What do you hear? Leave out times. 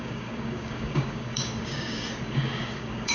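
Metal forks clinking and scraping against glass bowls while noodles are twirled and stirred: a few light, separate clinks spread out, over a faint steady low hum.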